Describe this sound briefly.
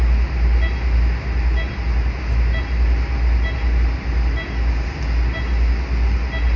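Operating-room patient monitor beeping with the heartbeat.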